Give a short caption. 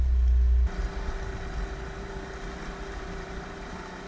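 Small outboard motor running steadily as it pushes an aluminium dinghy along.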